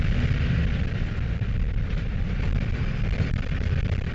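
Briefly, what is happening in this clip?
Mercedes-Benz LO-914 minibus heard from inside the cabin.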